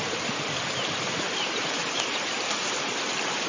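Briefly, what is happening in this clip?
Shallow stream water running over rocks in a steady, even babble.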